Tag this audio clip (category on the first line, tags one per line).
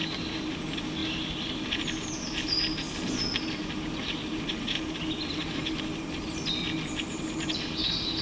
Soundscapes > Nature
alice-holt-forest
soundscape
Dendrophone
artistic-intervention
sound-installation
modified-soundscape
data-to-sound
natural-soundscape
raspberry-pi
phenological-recording
weather-data
field-recording
nature